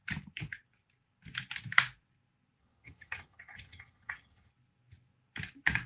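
Typing on a computer keyboard: several quick runs of keystrokes, separated by short pauses.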